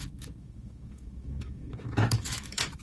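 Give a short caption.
LEGO bricks and plates being pulled apart by hand: irregular sharp plastic clicks and snaps, with loose pieces clattering onto a pile on a tabletop.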